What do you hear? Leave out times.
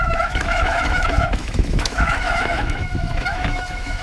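Shimano mountain bike disc brakes honking with a loud trumpet-like tone while braking on a rough descent.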